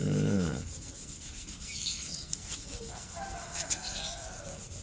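Hands and a cloth rubbing and handling against the plastic body and engine of a Yamaha Mio Sporty scooter: a low rustling with a few small clicks. A short voice-like sound opens it.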